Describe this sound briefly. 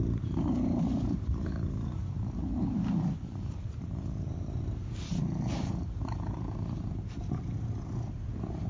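Tuxedo cat purring steadily, close by, with a few faint rustles and clicks scattered through.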